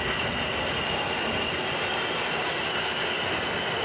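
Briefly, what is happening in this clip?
Two coupled EN57 electric multiple units rolling slowly along the platform, wheels running on the rails.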